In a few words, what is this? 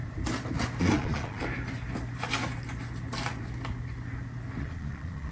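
kitten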